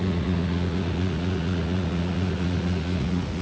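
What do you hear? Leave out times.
A John Deere S670 combine running steadily while its unloading auger pours black beans into a grain trailer. A droning engine and auger hum sits over the hiss of the pouring beans.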